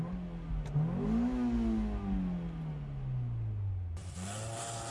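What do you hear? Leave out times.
Honda CRX VTi's 1.6-litre four-cylinder engine, heard from inside the cabin, revving hard under full-throttle acceleration. Its pitch climbs through each gear and drops at every upshift.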